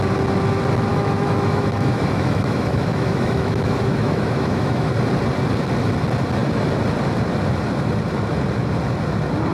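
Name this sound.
car engine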